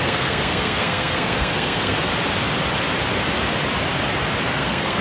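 Waterfall rushing, a steady, even wash of falling water with no change.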